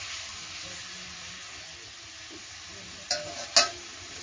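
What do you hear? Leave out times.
Sliced red onions sizzling in hot oil in a wok on a gas burner, stirred now and then with a spatula, the sizzle slowly dying down.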